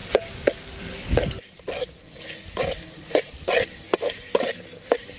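Ladle or spoon stirring mashed yam into a tempering of fried onions and spices in a hot pan, scraping in short strokes about two or three a second. A frying sizzle underneath drops away about one and a half seconds in.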